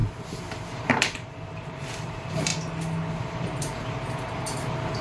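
Cotton dress fabric being lifted, gathered and rustled by hand on a cutting table, with several short sharp clicks over a steady low hum.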